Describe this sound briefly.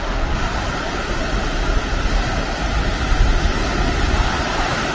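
Baltic Sea surf washing onto a sandy beach.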